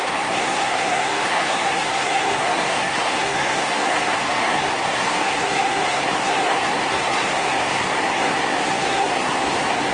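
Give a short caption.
Italo AGV high-speed electric train moving along a station platform: a steady rushing noise with a constant hum, not rising or falling.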